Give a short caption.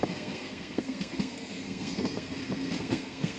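Passenger train running along the track, heard from on board: a steady rumble of wheels on rail with irregular clicks and clatter.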